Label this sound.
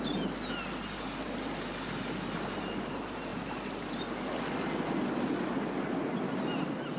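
ocean waves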